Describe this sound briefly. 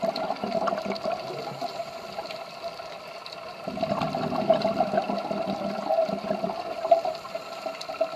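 Scuba diver breathing through a regulator underwater.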